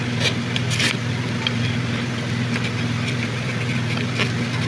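A steady low hum, with faint, scattered scratches and ticks of a pencil or eraser working on paper.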